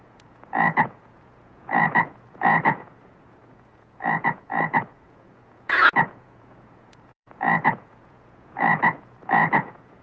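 A frog croaking: about eleven short croaks, each about a third of a second long, spaced irregularly and mostly coming in pairs.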